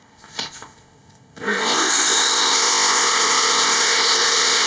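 Shop vacuum switched on about one and a half seconds in: a few faint handling clicks, then the motor spins up with a quick rising whine and settles into a steady, loud run with an even hum and rush of air.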